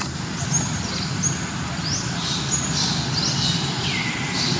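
Birds calling repeatedly in short high-pitched chirps, some rising and some falling in pitch, over a steady low background hum.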